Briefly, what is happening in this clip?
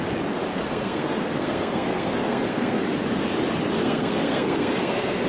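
Steady wash of surf against a rock jetty, a continuous rushing noise with no break.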